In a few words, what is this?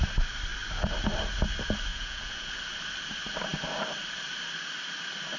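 wind noise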